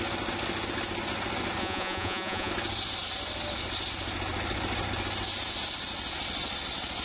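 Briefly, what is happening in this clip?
Single-cylinder stationary diesel engine running steadily under load, driving a large circular saw blade that rips a log lengthwise.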